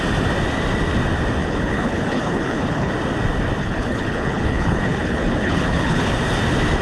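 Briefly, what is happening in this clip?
Rushing whitewater of a river rapid: a loud, steady rush of water noise close to the microphone, with no break.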